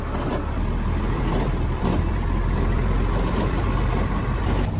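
Farm feeding machinery's engine running steadily with a loud low hum under a rushing mechanical noise. Near the end the sound switches abruptly to a steadier engine hum.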